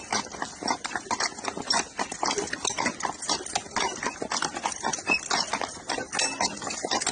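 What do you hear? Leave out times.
Hooves of a harnessed pair of mules clip-clopping on a paved road, a quick, steady run of sharp strikes.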